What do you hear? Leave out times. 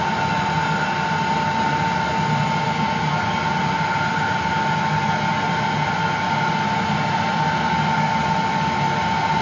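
Handheld electric heat gun blowing steadily, a constant rush of hot air with a steady whine from its fan.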